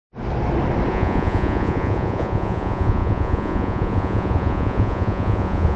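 Steady rushing wind noise on the camera microphone while riding a bicycle, heavy in the low rumble. It cuts out completely for a split second just after the start, then resumes.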